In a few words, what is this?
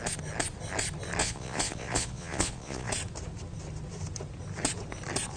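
hand pump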